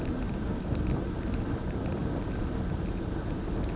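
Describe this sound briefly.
Wind buffeting the microphone of a moving camera.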